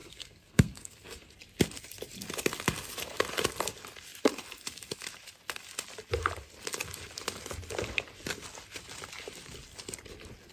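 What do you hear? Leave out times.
Crumbly blocks of reformed chalk crushed and crumbled between bare hands: dry crunching and crackling with many small sharp cracks.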